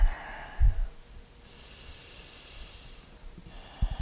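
A woman breathing deeply and audibly, long slow breaths in and out, three in all. A few dull low thumps come with them, the loudest right at the start and a cluster near the end.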